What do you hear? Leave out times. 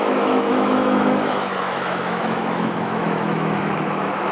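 A train running past.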